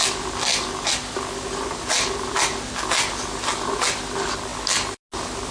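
Felting needle jabbing curly wool fleece into a felt picture over a foam pad: faint, short, crisp pokes at roughly two a second. The sound breaks off for an instant near the end.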